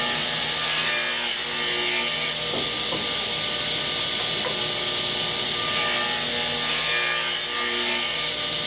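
Table saw running steadily while its blade cuts spline slots through wood held in a 45-degree box jig. It makes two passes, one at the start and another from about six seconds in, each a couple of seconds of hissing cut noise over the motor's hum.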